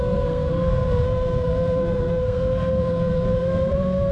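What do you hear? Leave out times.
A drone's electric motors and propellers whining at a steady pitch.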